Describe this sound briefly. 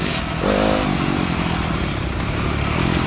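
Dirt bike engine under hard riding, its pitch rising and falling over and over as the rider opens and closes the throttle.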